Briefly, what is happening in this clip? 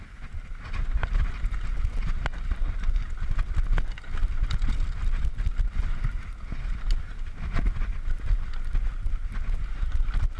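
Mountain bike rattling over a bumpy dirt trail, with irregular sharp knocks and clatter from the frame and components and tyre noise on loose dirt. Heavy wind rumble on the microphone runs underneath.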